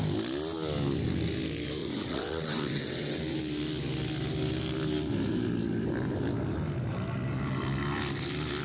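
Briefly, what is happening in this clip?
230cc dirt bike engines revving as the bikes race past on the dirt track, several at once, their pitch rising and falling again and again as the riders accelerate and back off.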